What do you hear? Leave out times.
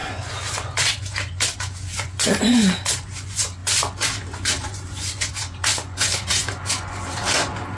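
A deck of tarot cards being shuffled by hand: a run of quick, papery clicks and riffles over a steady low hum.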